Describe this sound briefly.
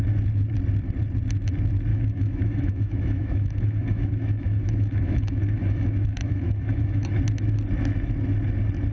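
Wind buffeting the microphone of a camera on a racing bicycle at speed: a steady, loud low rumble, with frequent small ticks and knocks from the bike and road.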